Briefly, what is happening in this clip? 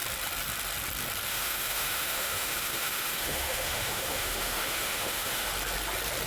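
Small brushed DC motor running steadily, working a toy hand pump's handle through a crank arm, with pumped water running into a plastic tank.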